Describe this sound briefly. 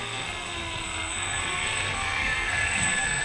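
Electric motors and counter-rotating propellers of a 40-inch Depron push/pull tandem twin RC plane whining as it flies past.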